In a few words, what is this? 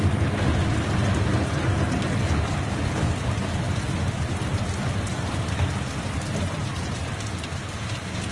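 rain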